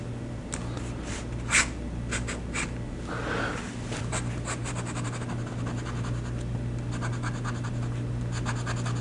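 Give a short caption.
Esterbrook Estie fountain pen nib scratching faintly across sketchbook paper in a run of short strokes and quick scribbled hatching, with a few louder scratches among them, over a steady low hum.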